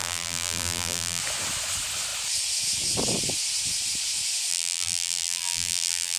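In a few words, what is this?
hiss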